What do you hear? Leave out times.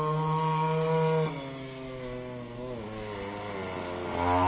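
Goped Xped scooter's G23LH two-stroke engine revving up and down as it is ridden.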